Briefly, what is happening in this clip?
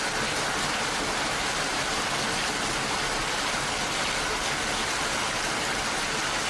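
Steady, even rain, a continuous hiss of falling water.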